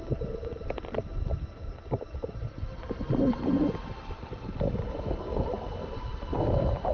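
Underwater sound picked up by a camera on a reef dive: scattered sharp clicks and crackles, with gurgling bubble bursts about three seconds in and again near the end.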